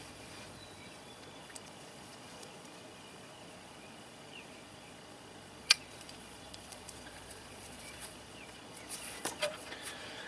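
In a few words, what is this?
tool handling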